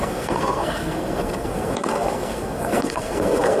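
Tennis rally on a grass court: sharp racket strikes on the ball about a second and a half apart, with fainter ticks of bounces and footwork over a low crowd murmur. Crowd applause swells near the end as the point is won.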